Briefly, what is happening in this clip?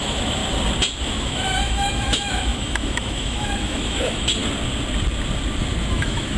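Railway locomotive moving slowly past.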